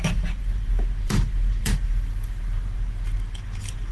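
Two sharp clicks about half a second apart, over a low steady hum.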